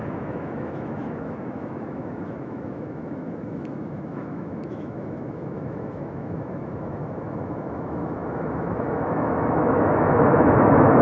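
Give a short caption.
Jet engine noise of a Boeing 737-800 with its CFM56 engines, landing and rolling out.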